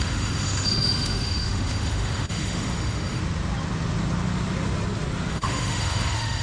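Steady low rumble of passing motor scooter and motorbike traffic, with general street-market bustle.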